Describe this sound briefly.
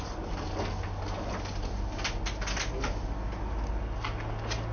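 Irregular knocks, clicks and scrapes of PVC electrical conduit and loose stones being handled as the pipe is laid in a rocky trench, over a steady low rumble.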